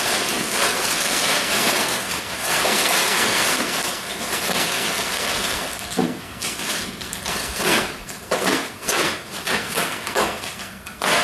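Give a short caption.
Clear plastic packaging wrapped around a comforter crinkling and rustling as hands tear it open and pull it off.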